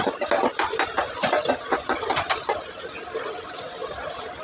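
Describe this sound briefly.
Metal spoon scraping and clinking against a stainless steel bowl while scooping chutney out into a serving bowl.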